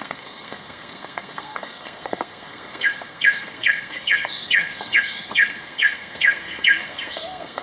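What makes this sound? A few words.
bird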